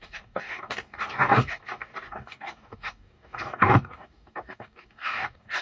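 Skateboard clacking on a hard floor as a backside 180 pop shove-it is done: the tail pops, the deck and wheels knock down, and there is shuffling and scraping between the hits. The loudest knock comes about three and a half seconds in.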